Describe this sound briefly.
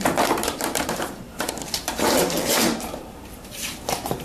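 Irregular clicks, rattles and scrapes of a wiring harness in plastic split loom, with its plug connectors, being handled and pushed up through a golf cart's front trap door.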